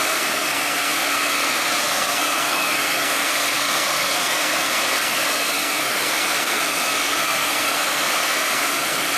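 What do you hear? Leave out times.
Handheld hair dryer running steadily, a continuous rush of blown air with a faint steady whine, drying freshly applied Mod Podge glue on a paper collage.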